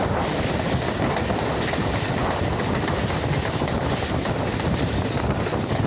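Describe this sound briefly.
A passenger train running at speed, heard from an open coach door: wheels clattering over the rails and air rushing past.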